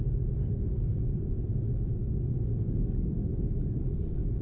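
Airbus A330 jet engines and airframe heard from inside the cabin while the airliner taxis: a steady, low rumble.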